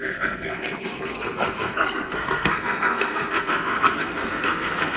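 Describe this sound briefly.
Sound-fitted model of an LNER A3 Pacific steam locomotive, 60046 Diamond Jubilee, hissing steam while standing.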